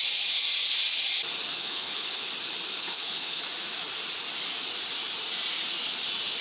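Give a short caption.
A steady high hiss that shifts abruptly in level and tone several times.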